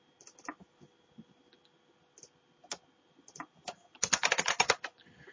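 Typing on a computer keyboard. There are scattered single keystrokes at first, then a quick run of about a dozen keys a little before the end.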